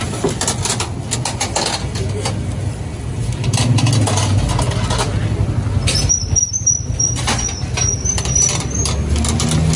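Metal seekh kebab skewers clicking as they are handled and turned on a charcoal grill, over a steady low rumble of street noise. A faint high whistle runs for about a second and a half midway.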